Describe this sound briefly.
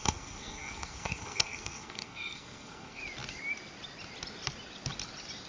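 Outdoor field ambience.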